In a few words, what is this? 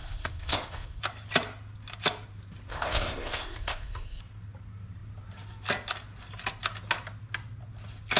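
outboard motor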